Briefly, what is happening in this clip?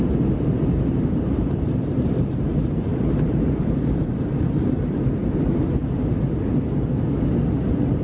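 Steady low engine and airflow noise inside a jet airliner's cabin in flight.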